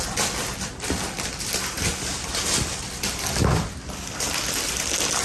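A length of printed cashmilon suit fabric flung open and dropped onto an artificial-grass mat: a single soft thump a little under three and a half seconds in, with faint rustling of cloth being handled around it.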